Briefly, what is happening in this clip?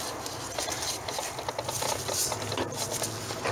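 Metal parts and hoses being handled and shifted while a heat exchanger is worked into a truck-mount unit's cabinet.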